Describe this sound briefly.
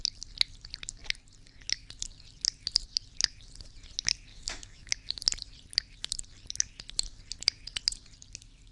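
Gloved hands rubbing and crinkling against the silicone ears of a binaural ASMR microphone.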